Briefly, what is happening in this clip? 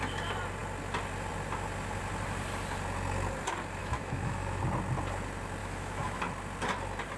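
JCB 3DX backhoe loader's diesel engine running steadily while its backhoe bucket digs through mud and broken brick and concrete, with irregular knocks and scrapes from the bucket against the rubble.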